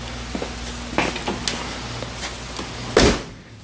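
Rear hatch of a 1986 Ford Mustang GT (Fox-body hatchback) being closed: a few light clicks as it is lowered, then one loud slam about three seconds in as it shuts.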